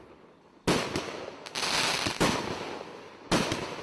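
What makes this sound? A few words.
fireworks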